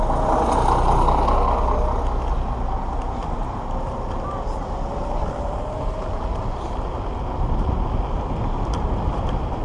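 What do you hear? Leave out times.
Electric scooter ride over asphalt: steady rumble of the wheels on the road and wind buffeting the microphone.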